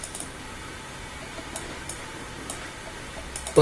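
A handful of faint, scattered clicks from computer controls while an on-screen map is dragged and scrolled.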